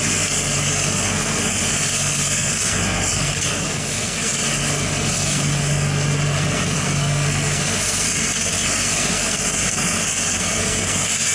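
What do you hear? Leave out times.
ODB 650 trailer-mounted leaf vacuum running steadily under load, its engine drone mixed with the rush of air and leaves through the intake hose and blower.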